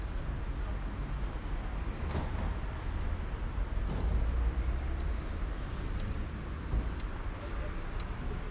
cologne, hansaring, ampelanlage
ampelanlage, signalklicken, verkehr
project: social ambiences/ listen to the people - in & outdoor nearfield recording